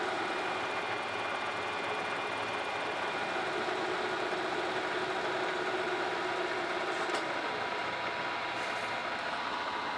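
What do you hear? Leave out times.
Milling machine running.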